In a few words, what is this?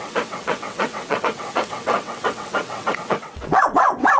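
dog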